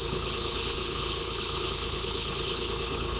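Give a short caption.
Airbrush spraying paint.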